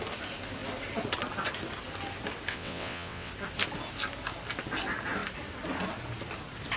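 Close-up chewing of boiled cow offal: wet mouth smacks and crunchy clicks at irregular intervals.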